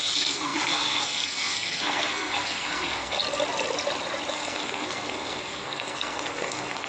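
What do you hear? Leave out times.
Water pouring in a steady stream into a steel pot of whole masoor lentils, splashing and gurgling as the pot fills, gradually growing quieter.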